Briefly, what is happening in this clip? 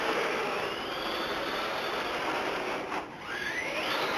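Tamiya TT01D electric RC drift car's motor and shaft drivetrain whining.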